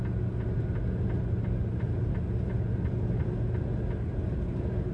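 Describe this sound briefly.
Steady road and engine noise of a vehicle cruising at highway speed, heard from inside the cab: an even low rumble with a faint steady hum running through it.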